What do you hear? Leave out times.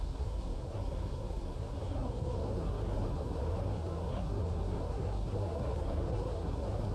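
Woodworking machine running steadily as a long boring bar drills into a wooden gunstock blank, a low, even rumble.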